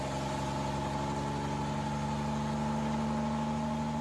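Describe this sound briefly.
Cummins L10 diesel engine, loaded to 36,500 lb gross, running through 6-inch straight-pipe stacks as it pulls through the gears.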